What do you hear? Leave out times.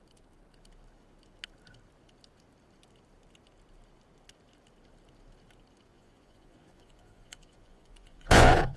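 A wooden speargun fired underwater.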